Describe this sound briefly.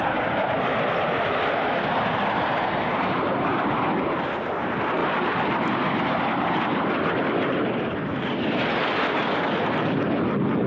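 Loud, continuous jet noise from a MiG-17's single turbojet engine as the fighter flies past in a display, with a sweeping, phasing tone as it passes.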